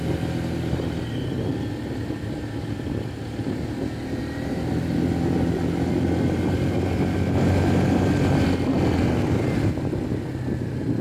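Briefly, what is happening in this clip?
Motorbike engine running steadily while riding along a road, with wind and road noise, its loudness easing and picking up a little now and then.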